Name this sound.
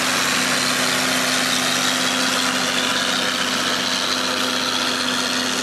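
tractor engine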